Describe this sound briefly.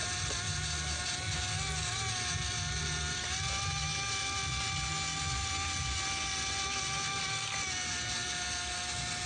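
Small electric motor and plastic gears of a DIY toy RC tractor, running with a steady whine over a gear rattle.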